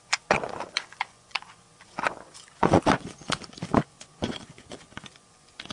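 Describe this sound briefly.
Scattered clicks, taps and knocks from hands handling a metal guitar-pedal enclosure while it is reassembled: knobs pulled off and refitted and a small screwdriver worked on a knob.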